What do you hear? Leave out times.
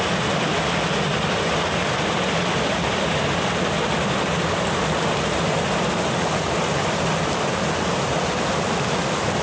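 Mountain stream rushing and splashing down over rocks in a small cascade, a steady even rush of water.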